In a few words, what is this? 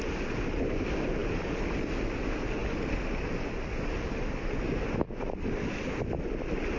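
wind noise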